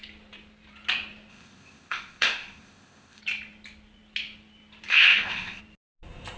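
Steel spoon tapping and cracking hen's eggs open over a glass bowl: a series of about six sharp taps and cracks, the loudest about five seconds in. Near the end a steady hiss comes in suddenly.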